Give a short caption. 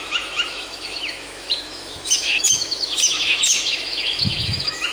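Many birds chirping and calling at once, short overlapping notes that come in waves.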